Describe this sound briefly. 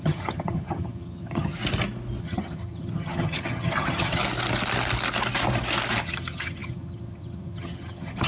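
Cardboard dispenser box of paper-wrapped syringes being opened and rummaged through by hand, the flaps and packaging rustling and crinkling.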